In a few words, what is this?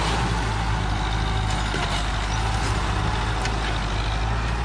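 tractor engine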